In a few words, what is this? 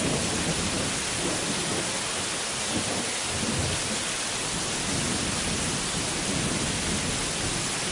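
thunderstorm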